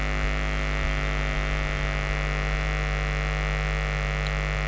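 Steady electrical mains hum with a stack of evenly spaced overtones.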